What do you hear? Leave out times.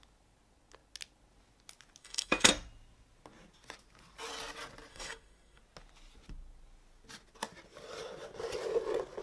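A cardboard box and its printed card contents being handled on a wooden table: rustling and sliding of cardboard, with a few sharp knocks as things are set down.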